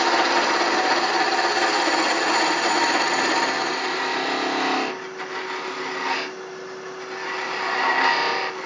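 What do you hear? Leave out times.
Shop-made 8 mm beading and parting tool cutting a wooden tenon down to one-inch diameter on a spinning lathe.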